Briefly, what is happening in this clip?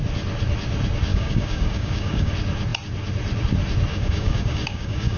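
Wobbling ceiling fan running: a steady rubbing whirr over a low rumble.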